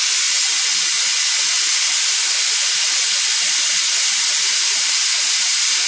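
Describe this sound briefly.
Stainless steel pressure cooker on a gas hob, steam hissing steadily from its pressure valve as it runs under pressure.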